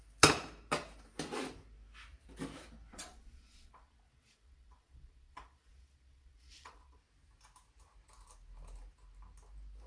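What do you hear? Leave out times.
An Allen key and small steel bolts clicking and tapping against the Triumph Bonneville's aluminium clutch cover as its cover bolts are undone.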